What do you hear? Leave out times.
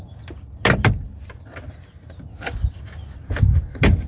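A screwdriver prying a black plastic trim piece off a Honda Odyssey van door: an irregular string of sharp clicks and knocks as the plastic and its clips come loose.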